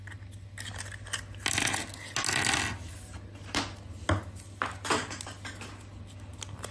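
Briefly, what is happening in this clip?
Hands unpacking a Kinder Surprise toy: clicks of the plastic capsule and of small plastic toy parts being handled and fitted together.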